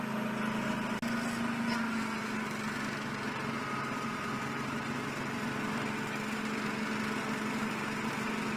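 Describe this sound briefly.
7¼-inch gauge miniature works locomotive running steadily along the track, its motor holding a constant pitched hum.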